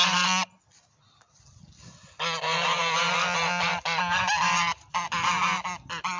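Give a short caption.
A pair of white domestic waterfowl calling loudly, in about five long runs of repeated calls with short pauses between them.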